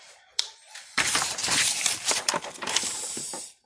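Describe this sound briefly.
Handling noise from a phone microphone rubbing against cloth, in a few irregular rustling bursts with an odd click or knock.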